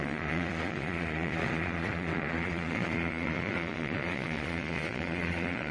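Steady rumble of a moving car heard from inside the cabin, engine and road noise with wind on the microphone.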